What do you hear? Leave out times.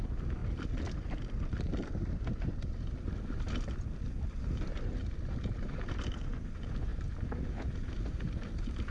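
Mountain bike descending a rough dirt trail at speed: constant wind rumble on the camera microphone, with tyres, frame and drivetrain rattling and knocking over rocks and roots.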